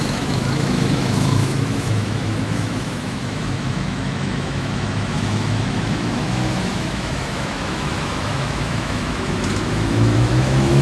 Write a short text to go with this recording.
Urban soundscape in the morning of the pontevedra neighborhood in the city of Bogota, where you can hear the sound of the wind and traffic, where you can hear the sounds of cars and motorcycles. You can also hear the sound of street vendors and some voices of passersby.